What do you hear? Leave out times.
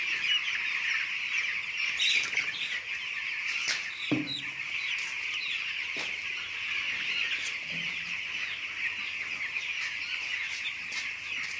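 A large flock of young broiler chicks peeping all together, a dense, continuous high-pitched chorus, with a few short knocks now and then.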